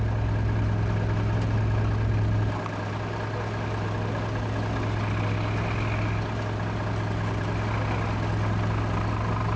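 Scania fire engine's diesel engine running close by and idling, a steady low hum whose deepest rumble eases a little about two and a half seconds in.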